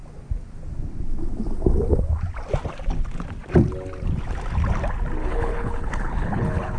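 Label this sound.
water splashing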